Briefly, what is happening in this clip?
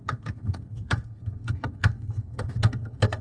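Quarter-inch drive ratchet with a 10 mm deep socket clicking in quick, uneven runs as it tightens a small nut onto an LED's threads. A steady low hum runs underneath.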